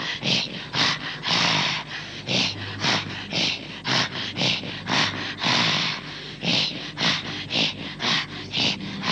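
Folk dancers' rhythmic breath-singing: short, harsh, breathy throat exhalations in a steady beat of about two a second, with a longer drawn-out one now and then.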